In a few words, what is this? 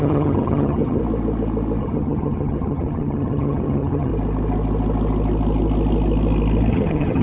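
car engine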